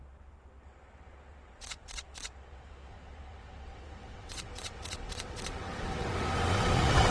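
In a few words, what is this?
freight train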